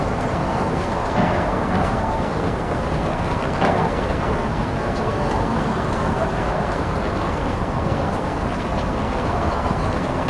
Chome Kita 1 Jōnishi, Chūō-ku, Sapporo-shi, Hokkaidō, Japan - Sapporo Clock Tower strikes 12...
This US-style clock tower was installed in 1878; Sapporo was a city built with the help of the American government and this is the oldest building there.